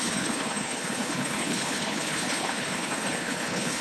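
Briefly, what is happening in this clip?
Jet aircraft engines running steadily: a constant rush of noise with a thin high whine over it.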